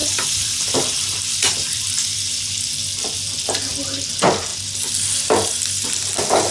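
A pat of butter sizzling steadily as it melts in a hot frying pan, with a few sharp taps and knocks against the pan over the sizzle.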